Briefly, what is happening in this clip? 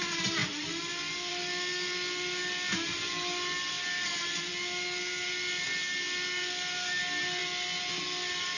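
Antweight combat robot's spinning weapon whining at a steady high pitch. The pitch sags for a moment each time it strikes, with sharp clanks several times.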